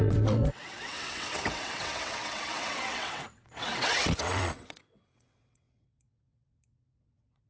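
Power drill driving a long screw down through stacked LEGO bricks, its motor running for about three seconds, stopping briefly, then running again for about a second.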